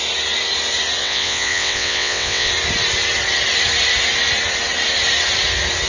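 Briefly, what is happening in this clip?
Craftsman 1700 PSI electric pressure washer running with its foam cannon spraying a steady, loud hiss of foam over the motor and pump.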